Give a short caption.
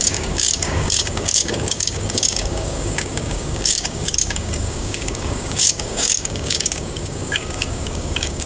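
Ratchet wrench on the crankshaft bolt of a GM 5.3-litre V8, clicking in short irregular runs as the crankshaft is turned to bring the timing chain sprockets into line.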